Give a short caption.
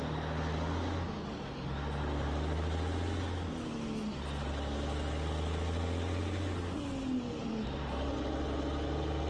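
A semi truck's diesel engine pulling through the gears. Its pitch climbs in each gear and drops at each of several upshifts, and the later gears are held longer.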